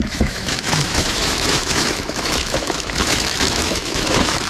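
Thin white plastic trash bag crinkling and rustling steadily as hands pull and tug at it to get it open.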